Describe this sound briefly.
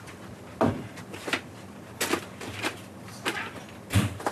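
Scattered knocks and light bumps of things being handled in a small room, about eight in all.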